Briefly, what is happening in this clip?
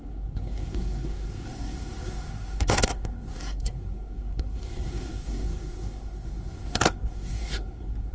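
A knife cutting into a packed purple dome.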